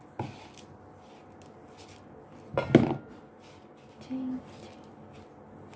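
Wooden spatula stirring and pressing stiff cookie dough in a bowl: faint scraping and ticking, with a short knock about half a second in and a louder knock about three seconds in.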